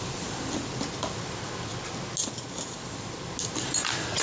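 Light metallic clicks and clinks of small hand tools (tweezers, scalpel) being handled and set down on a workbench mat. There are a couple of isolated clicks early, then several in quick succession near the end.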